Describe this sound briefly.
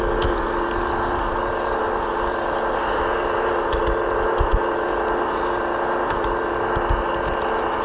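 LGB garden-scale model train running along its outdoor track, heard from a camera riding on the train: a steady whine from the electric motor and gearing over wheel-on-rail rumble, with a few sharp clicks. Wind buffets the microphone with uneven low thumps.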